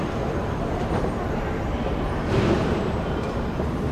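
Steady low rumble and hiss of busy airport-terminal background noise, with a short louder hissing swell about two and a half seconds in.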